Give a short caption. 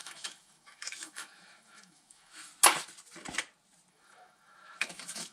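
Scattered light clicks and metallic knocks of a ratchet and socket working a loosened driveshaft bolt out.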